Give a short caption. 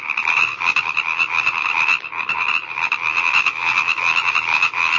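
Frogs calling, in three separate recordings.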